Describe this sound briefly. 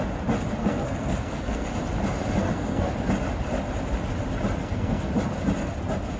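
City trams rolling through a junction of crossing tram rails, with the rumble of the wheels and a run of clacks as they cross the rail joints, mixed with passing car traffic.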